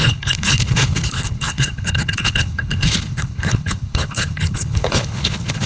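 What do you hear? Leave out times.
Razor blade scraping old gasket sealant off the machined gasket face of a cast aluminium gearbox case in many short, irregular strokes, mixed with the rub of a paper shop towel wiping the surface.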